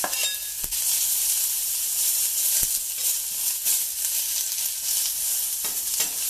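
Sliced onions sizzling in avocado oil on a hot stainless-steel Vevor electric flat-top griddle: a steady high hiss, with a couple of light knocks about a half and two and a half seconds in.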